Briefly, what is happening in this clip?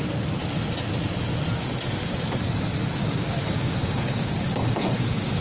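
Metal spatula stirring and scraping a thick creamy mixture in a wok over the heat.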